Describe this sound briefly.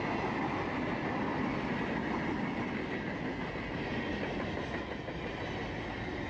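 Freight cars of a long train rolling steadily past at close range: a continuous rumble of steel wheels on rail, with a thin high squeal wavering over it.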